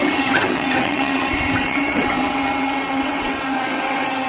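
A truck-mounted crane's hydraulic pump motor running with a steady whine as the boom is lowered.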